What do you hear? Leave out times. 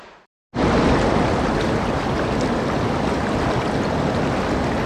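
Shallow mountain stream rippling over stones close by: a steady, dense rushing of water.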